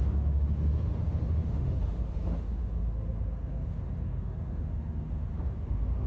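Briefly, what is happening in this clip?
Volvo bus diesel engine heard from inside the passenger saloon, pulling away under load.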